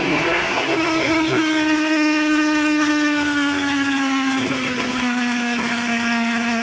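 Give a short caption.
A Yamaha sport bike's engine running under way, heard from the rider's seat over wind noise.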